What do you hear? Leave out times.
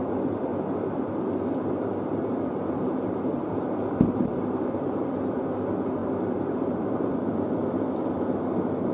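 Steady background hum of a small room.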